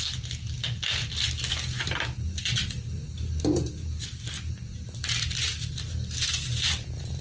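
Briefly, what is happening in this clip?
Knife peeling the dry, papery skins off small onions: irregular crackling and tearing scrapes, one after another, over a steady low hum.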